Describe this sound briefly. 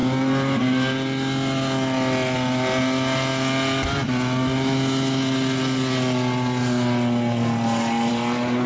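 Holden VN Commodore's Buick V6 held at high revs through a burnout, a steady high engine note over the hiss of spinning tyres, dipping briefly a few times.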